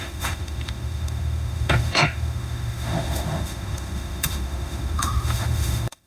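Metal spoon clinking against a ceramic bowl as a pork and egg mixture is stirred, a few separate clicks, with one sharp knock about two seconds in, over a low steady hum. The sound cuts off suddenly near the end.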